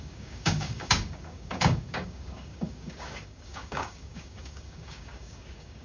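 A handful of faint knocks and thumps, the loudest about two seconds in, as a bedroom door is shut and someone moves about the room.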